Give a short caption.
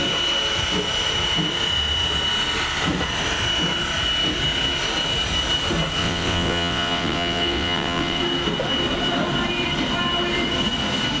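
Narrow-gauge steam locomotive Rio Grande Southern No. 41, a Baldwin 2-8-0, rolling slowly past with its tender and a coach: a steady rumble of wheels on rail and running gear. A steady high tone sounds over it.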